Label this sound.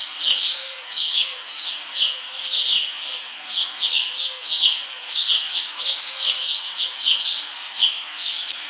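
bird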